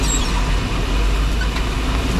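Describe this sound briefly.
Steady low drone of a truck's engine and tyres heard inside the cab, with heavy rain washing over the windshield.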